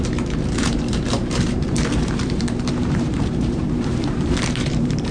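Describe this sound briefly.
Irregular crinkling and rustling as Double Doodle puppies walk and tussle on plastic-backed puppy training pads, over a steady low hum.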